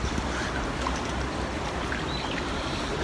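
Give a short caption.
Steady wind rumble on the microphone over a faint hiss of flowing river water.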